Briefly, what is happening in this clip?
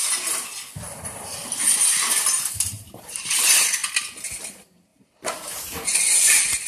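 Handling noise in several loud bursts: rustling and rubbing on the microphone of a handheld phone camera being swung about, with some clinks and light knocks.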